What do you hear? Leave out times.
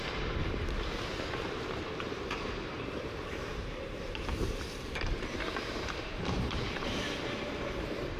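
Ice hockey skate blades scraping and carving on rink ice.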